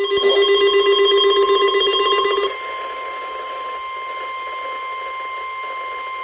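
A weather alert radio's alarm beeps in rapid pulses for about three seconds. It gives way to the steady 1050 Hz NOAA Weather Radio warning alarm tone, which marks an incoming flood warning.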